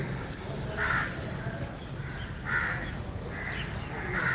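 Crows cawing: about four calls spaced roughly a second and a half apart.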